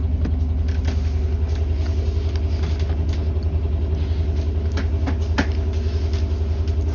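Wella hair-dryer hood's blower running with a steady low hum, with a few light clicks and knocks.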